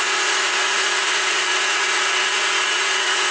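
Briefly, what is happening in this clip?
Proxxon MF 70 mini milling machine with a CNC conversion milling aluminium: the spindle runs with a steady whine of several held tones over a dense hiss.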